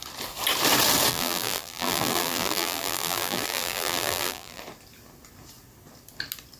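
Food packaging crinkling and rustling as it is handled, for about five seconds, then it stops.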